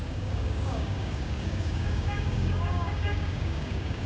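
Street traffic: a steady low rumble of car and van engines, swelling a little around the middle, with faint voices of people nearby.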